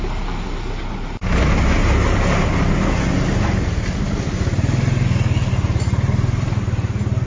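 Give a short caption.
Trucks and motorcycles running along a rough dirt road, heard in several short clips cut together.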